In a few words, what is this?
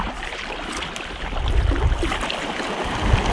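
coot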